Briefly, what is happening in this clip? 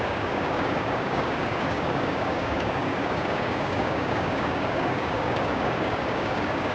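Steady rain falling on corrugated metal roofs, an even hiss that does not let up or change.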